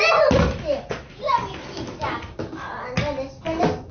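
Young children's voices talking and calling out, with a few sharp knocks, one about half a second in and two more near the end.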